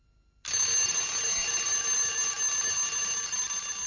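Alarm clock ringing, shrill and continuous, starting suddenly about half a second in.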